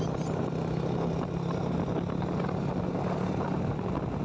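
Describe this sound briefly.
Motorcycle engine running at a steady note while cruising, with wind rushing over the handlebar-mounted phone's microphone.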